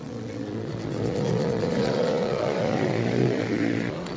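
A motor vehicle engine running steadily. It grows louder through the middle and drops away abruptly about four seconds in.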